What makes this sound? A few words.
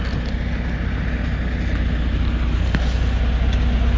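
car engine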